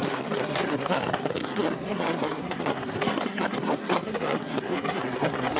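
Kawasaki Vulcan 800 V-twin running steadily under way through Vance & Hines Straightshots pipes with the baffle plugs removed, a loud, open exhaust note. Heavy wind buffets the microphone throughout in irregular gusts.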